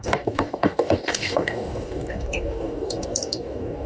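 A black plastic bucket of worms and damp bedding being handled: a quick run of about five sharp knocks in the first second, then faint scattered ticks.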